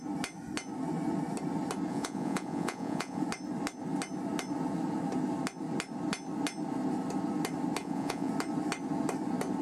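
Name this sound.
hammer on anvil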